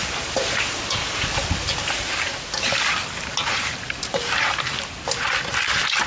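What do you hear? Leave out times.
Raw shol (snakehead) fish pieces being mixed by hand with salt and turmeric in a stainless steel bowl: wet rubbing and slapping of the pieces, with small clicks and knocks against the bowl.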